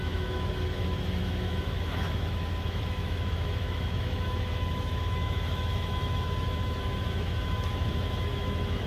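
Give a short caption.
Demolition excavator with a hydraulic shear attachment running: a steady, loud diesel and hydraulic drone with a few high steady tones over it, without clear impacts.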